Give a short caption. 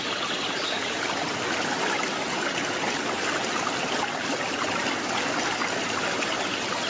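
Koi pond fountain: a small jet of water falling back and splashing steadily onto the pond surface.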